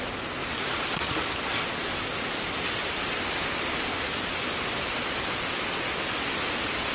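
Steady hiss of background noise, with one sharp knock about a second in as the bamboo poles of the trap are handled.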